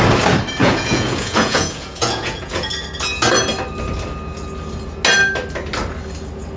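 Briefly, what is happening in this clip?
Metal clanking and clinking.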